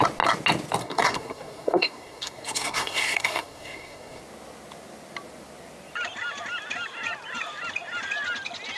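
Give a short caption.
Stone pestle pounding ginger in a stone mortar.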